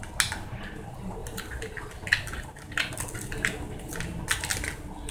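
A metal teaspoon clicking and scraping against a small plastic jar as chunky glitter is stirred in, in scattered small ticks.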